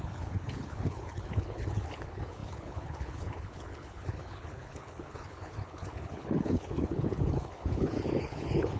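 Wind rumbling on a phone microphone outdoors, with louder, choppier gusts for a couple of seconds near the end.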